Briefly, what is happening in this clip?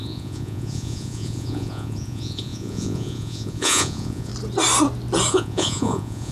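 A man coughing.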